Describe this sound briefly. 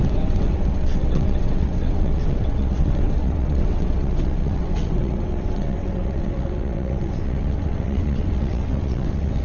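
The cabin of a MAZ-103T trolleybus under way.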